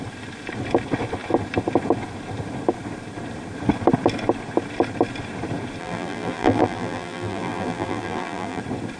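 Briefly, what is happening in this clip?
Bicycle on a descent, a steady rush of wind and tyre noise broken by several spells of sharp rattling clicks as the bike jolts over bumps.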